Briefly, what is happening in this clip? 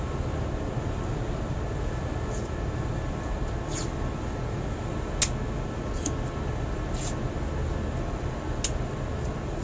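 Steady low rumble of running machinery, with scattered light clicks and taps from wiring being handled.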